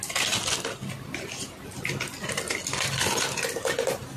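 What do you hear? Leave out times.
Knife blade carving a dry, crumbly re-molded bar of soap: repeated crunchy, crackling strokes as flakes break away from the block.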